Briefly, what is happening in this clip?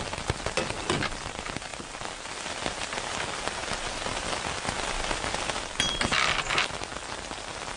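Steady rain falling, with many separate drop hits close by.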